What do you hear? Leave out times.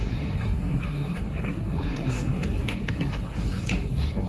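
A person chewing a bite of tomato, faint soft wet mouth clicks over a steady low hum.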